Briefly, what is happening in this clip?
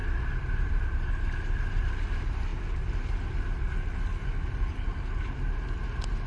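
Engines of a harbour tug and a large container ship running as they pass close by: a steady low rumble with a droning whine on top.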